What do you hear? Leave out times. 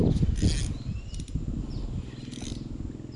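A small engine running steadily somewhere near, a low even hum.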